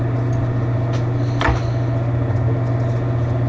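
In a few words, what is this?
computer mouse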